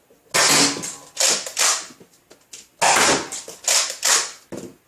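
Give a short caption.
Nerf Hyper Impulse-40 blaster being primed and fired over and over.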